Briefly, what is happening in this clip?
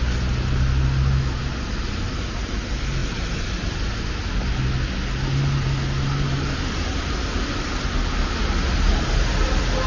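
City street traffic on a wet road: a steady hiss of tyres and passing vehicles over a low rumble.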